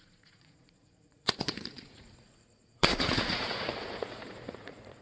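Medium-size sky shot aerial firework: a sharp crack with a brief rattle of smaller cracks about one and a half seconds in, then a louder bang about three seconds in as the shell bursts into coloured stars, trailing off in a fading crackle.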